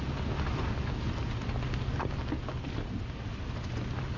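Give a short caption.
Off-road vehicle running slowly along a rough dirt trail: a steady low engine drone under wind noise.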